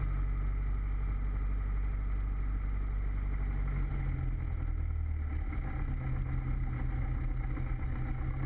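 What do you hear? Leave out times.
Cessna's piston engine idling while the plane taxis, its propeller turning slowly. The steady engine drone shifts slightly in pitch a few times.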